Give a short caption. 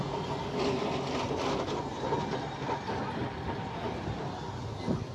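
Alexandria tram cars rolling past close by, their steel wheels rumbling and clattering on the street rails in a steady, loud run.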